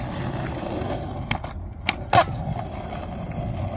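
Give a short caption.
Skateboard wheels rolling over rough concrete.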